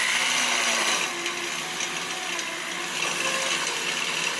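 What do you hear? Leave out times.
Corded DeWalt electric drill boring a hole in metal.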